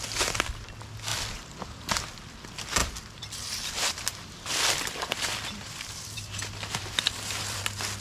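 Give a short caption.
Footsteps crunching and rustling through a deep layer of dry fallen leaves on a forest floor, at a steady walking pace.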